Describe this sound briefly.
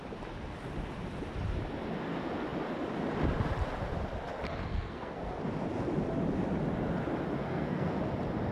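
Rushing whitewater of an artificial slalom channel heard from a kayak running down the rapids, with wind buffeting the microphone.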